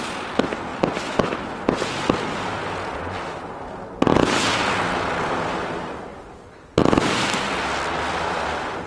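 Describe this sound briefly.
A Röder Chaos Kometen firework battery (49 shots of 20 mm turning coloured comets) firing in salvos.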